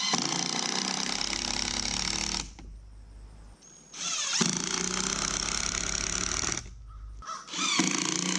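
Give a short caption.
Cordless drill-driver driving screws into pallet wood.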